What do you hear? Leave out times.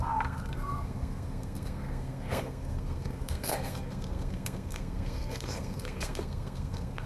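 Close-miked mouth sounds of biting into and chewing peeled rambutan.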